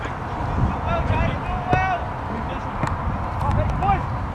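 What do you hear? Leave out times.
Indistinct, overlapping voices of players and spectators calling out across an open rugby league field, with no clear words, over a low outdoor rumble.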